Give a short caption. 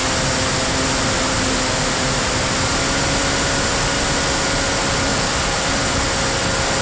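Electric motor and propeller of a Freewing P-51D radio-controlled model in flight.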